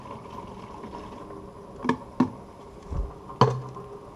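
Degreaser draining from an upturned plastic bottle into a plastic jerrycan, then a few sharp plastic clicks and knocks and a dull thump from about two seconds in as the bottle is handled.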